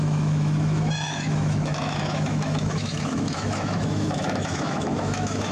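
Steady hum of a small toy motor running, as the RC toy excavator moves on its tracks.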